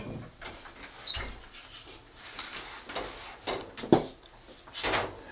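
Light kitchen clatter: a metal spoon clinking against ceramic bowls and plates as they are handled on the table, with one sharp knock about four seconds in.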